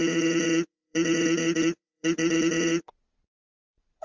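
A held, buzzy, steady-pitched sound, each lasting just under a second, repeated three times with short gaps between.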